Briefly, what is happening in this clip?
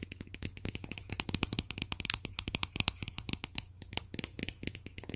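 Fingers and a small handheld tool scratching and tapping on a foam-covered microphone close up, making a dense, fast crackle of clicks.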